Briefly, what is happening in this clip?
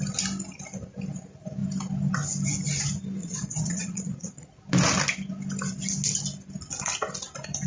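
Wet squelching and slapping of hands massaging a spice marinade into whole raw zubaidi (silver pomfret) in a plastic basin, in irregular bursts as the fish are turned.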